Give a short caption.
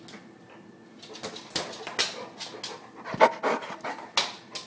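A dog panting close by in quick short breaths, in bouts with pauses between them.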